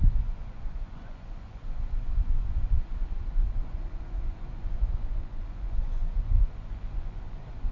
Buskirk Ave, Pleasant Hill, CA, USA - Pleasant Hill Parking Lot
Ambient sounds of cars passing on the freeway adjacent to the parking lot of a Best Buy, shopping carts and cars passing by, and the sound of wind.
Recorded on a Zoom H4n.